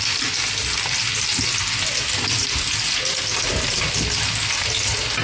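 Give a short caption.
Battered crab sticks frying in shallow oil in a small pan: a steady sizzle, with a few sharp clicks now and then.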